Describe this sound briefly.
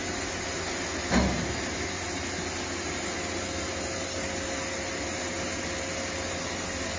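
Steady hum and hiss of running shop machinery.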